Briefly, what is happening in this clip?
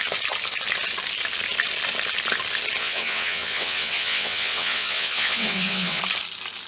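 Chicken drumsticks deep-frying in hot oil.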